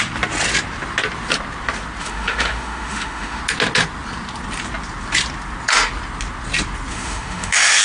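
Scattered clicks and knocks of handling an extension cable reel and tools, then near the end an electric angle grinder with a sanding disc is switched on and runs loudly and steadily.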